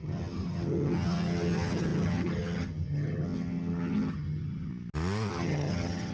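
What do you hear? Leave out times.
Dirt bike engine revving up and down as it accelerates and shifts, its pitch rising and falling over and over.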